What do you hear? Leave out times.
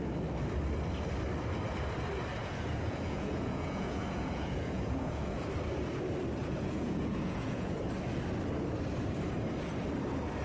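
Container wagons of a long freight train rolling past close by, with a steady rumble and rhythmic clicking from the wheels on the rails. At times there is a faint wheel squeal.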